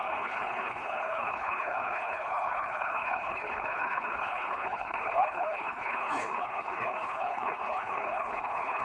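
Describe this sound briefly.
Elecraft KX2 transceiver's speaker playing 20-metre sideband band noise.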